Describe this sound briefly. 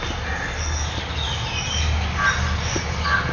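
A steady low rumble throughout.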